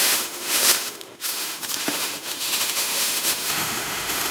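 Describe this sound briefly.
Wrapping paper and crumpled kraft packing paper crinkling and rustling as a parcel is unwrapped by hand, with many sharp, irregular crackles.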